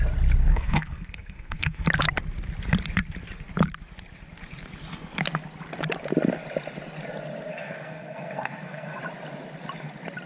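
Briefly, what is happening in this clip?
Muffled water noise and bubbling heard through an underwater camera housing as a snorkeler swims.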